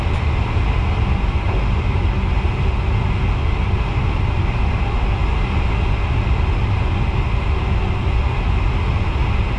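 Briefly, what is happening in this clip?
Steady low rumble of an NS VIRM double-deck electric train running along the track, heard from inside the driver's cab.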